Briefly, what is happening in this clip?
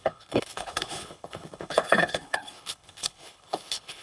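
Feeding bowls being gathered up by hand: irregular clinks and knocks of dishes being handled.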